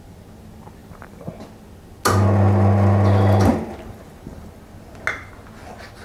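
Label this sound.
coffee grinder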